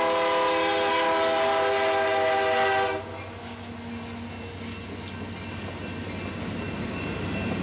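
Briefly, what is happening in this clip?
Diesel freight locomotive's air horn sounding a short blast.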